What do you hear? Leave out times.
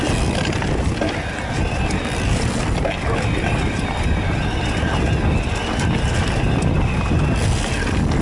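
Focus Jam2 e-mountain bike riding along a dirt trail: a steady rumble of tyres over the ground with wind buffeting the camera microphone, and scattered clicks and rattles from the bike.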